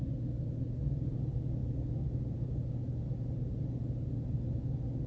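Steady low background hum of room tone, with no distinct events.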